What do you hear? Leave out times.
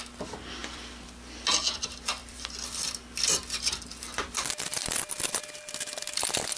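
Steel pliers clicking and scraping against a bench vise and small metal parts as copper wire is worked off a powdered-iron choke core.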